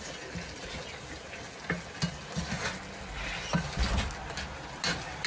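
A slotted spatula stirring mung bean stew in a metal pot, with light scrapes and clicks against the pot over a faint sizzle. Two short, sharp sounds come near the end.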